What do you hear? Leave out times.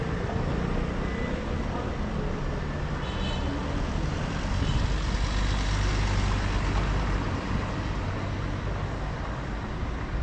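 Street traffic.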